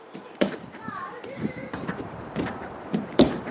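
Thuds of a gymnast landing on an inflatable air track during repeated back tucks: a few separate impacts, the loudest near the end. A short vocal sound comes about a second in.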